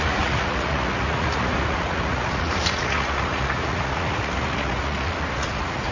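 Wood fire crackling in a folding metal twig stove, a few sharp pops over a steady hiss.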